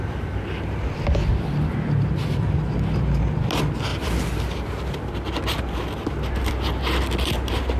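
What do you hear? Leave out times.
A knife blade scraping and cutting at a cardboard box and its packing tape and plastic wrap.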